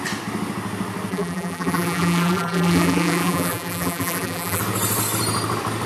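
Kawasaki sport ATV engine running as the quad is ridden, revving up about one and a half seconds in and then settling back to a steady pull.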